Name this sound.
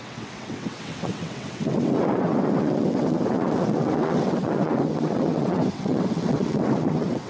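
wind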